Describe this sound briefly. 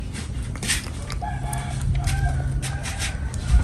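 A chicken calling.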